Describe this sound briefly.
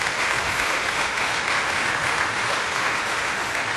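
Audience applauding.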